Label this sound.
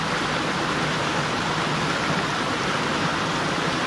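stream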